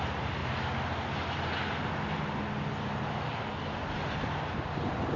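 GO Transit EMD F59PH diesel locomotive running under power, a steady low engine drone, as it pulls a bilevel commuter train.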